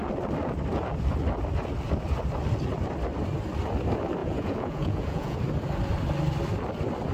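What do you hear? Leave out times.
Wind rushing over the microphone of a moving motorcycle, with the motorcycle's engine running steadily underneath.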